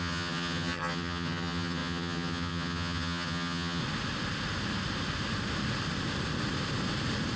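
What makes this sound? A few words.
Bengal flare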